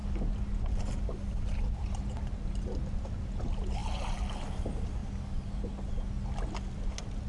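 A musky fishing rod being cast: a swish and the line whirring off the reel about four seconds in. Under it are a steady low hum and scattered small knocks and clicks.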